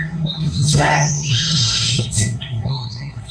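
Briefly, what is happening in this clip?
Small caged birds chirping again and again in short rising and falling calls.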